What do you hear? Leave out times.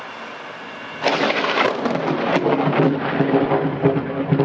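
Thunder from a close lightning strike.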